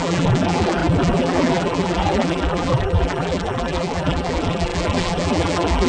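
Sea waves washing and splashing against the concrete breakwater blocks, with wind buffeting the microphone. The sound cuts out abruptly near the end.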